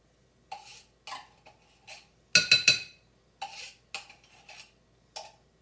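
A table knife scraping and clinking against a metal can of thick sweetened condensed milk as it is worked out into a glass bowl. The scrapes are scattered, with a louder run of three or four ringing metal knocks about two and a half seconds in.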